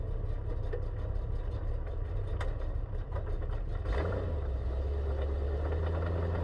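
Stock car's engine heard from inside the cockpit, running at low speed on the track. About three-quarters of the way through it picks up into a steadier, stronger drone as the throttle opens. A few sharp clicks come in over it.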